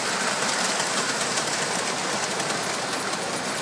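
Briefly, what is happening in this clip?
O gauge tinplate model trains running on three-rail metal track: a steady rattling clatter of wheels on rail joints with a motor whirr.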